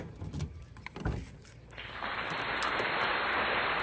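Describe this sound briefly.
Sharp clicks from a van's exterior door handle and latch as the door is opened, some with brief high ringing tones. A loud steady hiss follows and cuts off abruptly.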